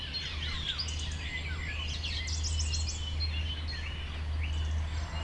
Gmina Wąwolnica, Polen - excerpt of bird concert
a very multifacetted concert by birds in the early morning
Łąki, Poland, 5 September 2014